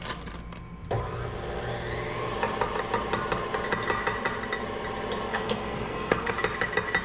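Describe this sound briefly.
KitchenAid stand mixer running steadily with its wire whip beating butter and frosting.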